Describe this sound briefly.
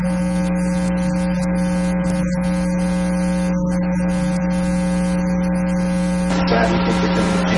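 Steady electrical mains hum, a buzzy drone that does not change.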